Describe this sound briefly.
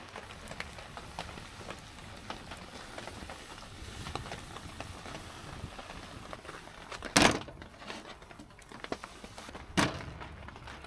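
Campfire crackling under a grill grate as a steady fine patter of small pops.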